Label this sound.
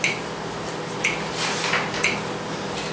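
countdown ticker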